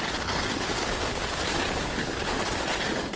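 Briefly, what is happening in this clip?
Skis hissing and scraping over packed snow with wind buffeting the microphone during a downhill ski run.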